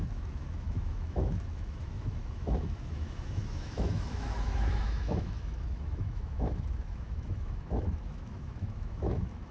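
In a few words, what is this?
rain on car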